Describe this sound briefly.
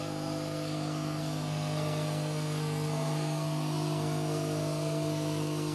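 First-generation Chevrolet Equinox V6 engine held at wide-open throttle by a pole jammed on the pedal, running at steady high revs. It is being run flat out deliberately to blow it up.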